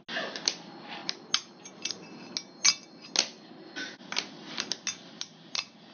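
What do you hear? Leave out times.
Fingerboard ridden by hand on a tabletop ledge.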